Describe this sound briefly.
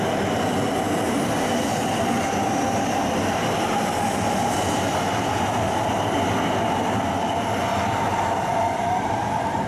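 Shinkansen trains at a station platform.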